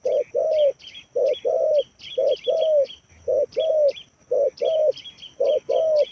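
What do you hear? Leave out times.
Spotted doves cooing.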